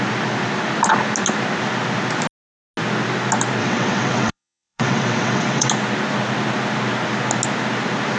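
Computer mouse button clicks, mostly in quick pairs, about four times, over a low steady hiss and hum. The hiss drops out to dead silence twice for a moment.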